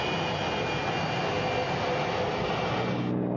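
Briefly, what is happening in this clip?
F-86 Sabre's single jet engine running.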